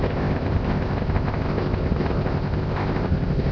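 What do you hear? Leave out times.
Onboard sound from a Mk4 Ford Fiesta stock car at racing speed on a wet track: the engine running at steady revs, buried under heavy wind buffeting on the in-car camera microphone.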